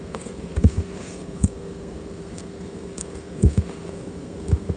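A few faint, scattered clicks of a computer mouse and keyboard, the loudest about three and a half seconds in.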